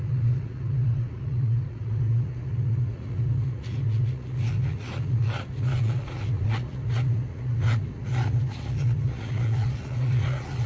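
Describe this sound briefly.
Graphite pencil scratching on sketchbook paper in quick back-and-forth strokes while loose circles are sketched.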